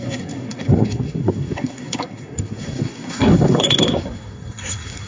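Metallic clatter and knocking of rear drum brake parts, the shoes and springs on a Honda CRX Si's backing plate, being handled and fitted. It comes in two short bursts, about half a second in and again around three seconds in, the second with a brief metallic ring.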